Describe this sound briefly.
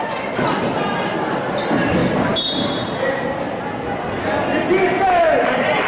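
Gymnasium crowd shouting and cheering during a basketball game, with a basketball bouncing on the hardwood floor.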